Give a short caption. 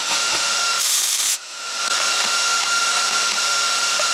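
Wire-feed (MIG) welder welding steel in short runs.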